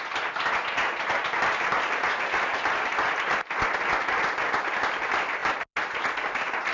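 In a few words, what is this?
audience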